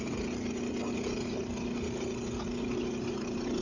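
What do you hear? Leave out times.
Towboat's engines running at low speed while it manoeuvres a boat in a side tow.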